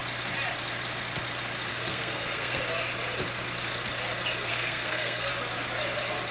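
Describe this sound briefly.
Fire truck's diesel engine idling at the curb, a steady low drone, with indistinct voices of the crew in the background.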